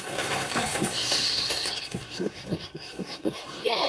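A handful of mixed coins (quarters, dimes, nickels and pennies) dropped onto paper on a wooden table, clinking and clattering as they land and slide, then a few lighter taps as the last coins settle.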